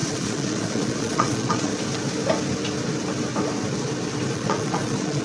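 Fish-roe bhaji frying in a nonstick pan with a low, steady sizzle, while a wooden spatula stirs it and gives a few light clicks and taps against the pan.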